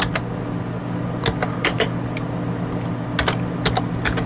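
Computer keyboard typing: a few runs of quick keystrokes with short pauses between, over a low steady hum.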